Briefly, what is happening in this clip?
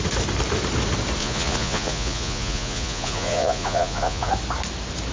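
Backyard chickens clucking faintly.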